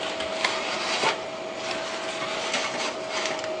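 Quilted oven mitts rubbing and scraping against a softened vinyl record and a metal baking tray on the stovetop, with small scattered clicks, over a faint steady hum.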